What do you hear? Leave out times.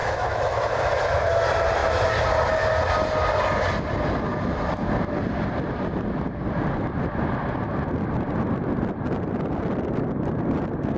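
Boeing 777F freighter's twin GE90 turbofans at takeoff power.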